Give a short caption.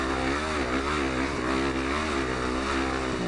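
ATV engine running under constantly changing throttle while riding on sand, its pitch wavering up and down.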